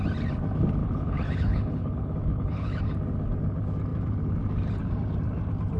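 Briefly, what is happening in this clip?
Steady low hum of a boat's outboard motor with wind on the microphone, while a spinning reel is cranked to bring in a hooked fish.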